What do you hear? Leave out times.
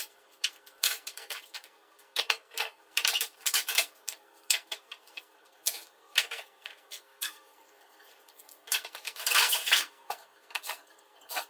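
Irregular clinks, knocks and clatter of metal and plastic parts being handled as a wall-mounted air-conditioner indoor unit is taken apart: its finned coil, casing and blower.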